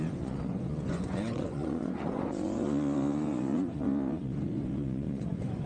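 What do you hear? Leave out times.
MX2-class motocross bike engine heard close from onboard while racing, its pitch repeatedly climbing and dropping back as the throttle is worked.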